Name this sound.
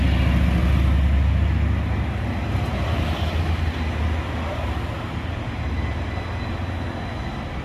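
streetcar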